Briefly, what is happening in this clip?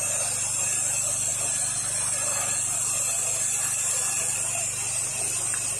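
Pressure washer running with a steady hum while its spray gun hisses, putting a sodium hypochlorite soft-wash application onto vinyl siding.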